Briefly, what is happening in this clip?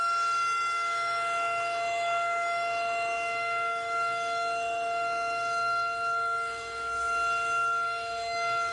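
Federal Signal 2001 DC electromechanical tornado siren sounding a steady tone at a fixed pitch during a test, its loudness swelling and easing slightly as the horn rotates.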